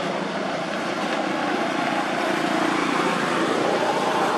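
A steady engine drone that swells a little near the end.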